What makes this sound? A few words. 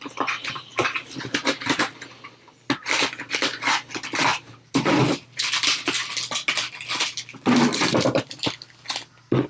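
foil wrapper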